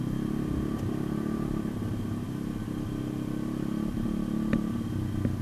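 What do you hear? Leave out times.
MRF 140 RC pit bike's single-cylinder four-stroke engine running at a steady, moderate pace on a rough dirt track.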